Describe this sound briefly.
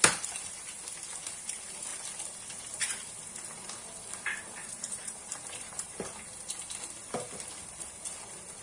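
Two eggs frying in oil in a non-stick pan, with a steady soft sizzle and scattered small pops and crackles.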